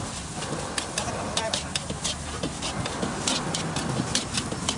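Metal spatula scraping and clanking against a wok in quick irregular strokes as food is stir-fried, over a steady sizzle.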